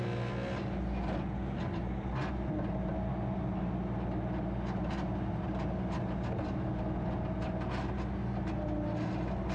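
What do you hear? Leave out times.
The 49 hp Tier 4 diesel engine of a 2016 Bobcat S530 skid steer loader running steadily as the machine drives.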